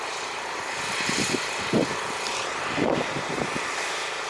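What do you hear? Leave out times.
Steady low hum of a tractor engine running under an even outdoor hiss, with a few soft footsteps on loose tilled soil.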